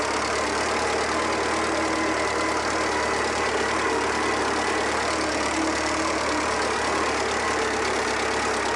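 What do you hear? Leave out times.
Valmet farm tractor's diesel engine running steadily while driving along a dirt road, heard loud and close from the driver's seat.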